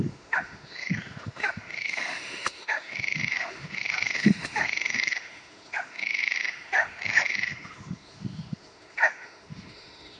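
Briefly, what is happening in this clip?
Frogs calling from a pond.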